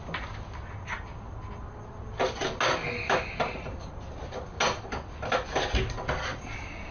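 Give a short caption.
A wooden storage chest opened and rummaged through for sandpaper: scattered knocks and clicks from the lid and its hardware, with short rustles of sanding sheets and discs being handled.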